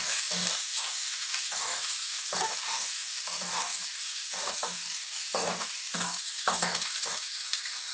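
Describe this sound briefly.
Chopped chillies and spices sizzling in hot oil in a steel kadhai, with a metal spatula scraping the pan.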